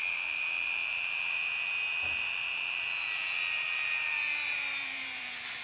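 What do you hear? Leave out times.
Dremel rotary tool with a cutoff wheel spinning at high speed and cutting into the hard plastic shell of a DJI FPV drone's motor arm, its high whine wavering and dipping under load.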